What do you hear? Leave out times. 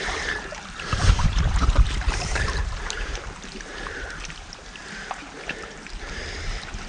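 Shallow seawater lapping and trickling around rocks at the water's edge.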